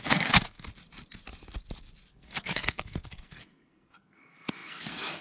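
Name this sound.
footsteps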